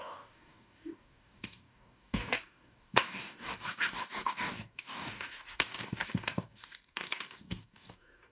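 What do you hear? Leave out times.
Double-sided tape and paper being handled: bursts of rustling, scraping and tearing come in four spells with quiet gaps between, and a few sharp clicks fall among them.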